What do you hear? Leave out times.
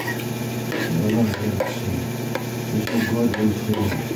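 Metal spoon and fork scraping and clinking against a ceramic plate as rice is scooped up, in a run of short irregular scrapes and taps.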